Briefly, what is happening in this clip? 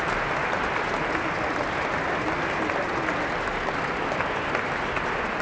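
Concert audience applauding steadily.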